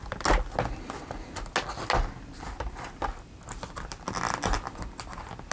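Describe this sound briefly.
Scissors cutting the plastic sticker seals on a clear plastic blister pack: faint, scattered snips and clicks, with some crinkling of the plastic.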